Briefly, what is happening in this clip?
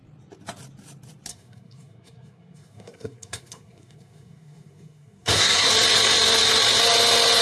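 A few light clicks and knocks as the plastic blender jar is handled.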